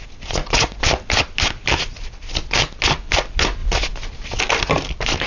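A tarot deck being shuffled overhand by hand: a quick, irregular run of crisp card clicks and slaps, several a second.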